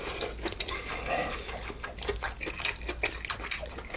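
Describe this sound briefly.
Close-up eating sounds: wet chewing and slurping of a bulgogi hot pot with glass noodles and spicy kimchi, with scattered sharp clicks.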